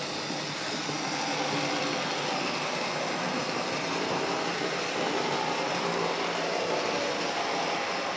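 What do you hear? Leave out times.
Model diesel locomotives (M62 and TE3 models) running along the track.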